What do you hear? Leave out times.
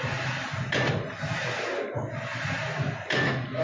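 Gym leg exercise machine worked in steady repetitions.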